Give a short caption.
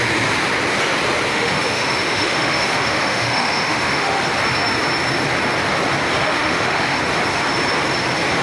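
Goods train rolling past close along a station platform: a loud, steady din of wagons on the rails, its overloaded wagons scraping through the platform shed roof.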